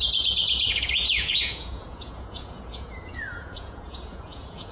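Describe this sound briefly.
Birds singing and calling.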